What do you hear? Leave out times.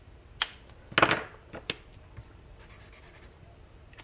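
Sharp clicks and taps of marker pens being handled and swapped, about seven in all.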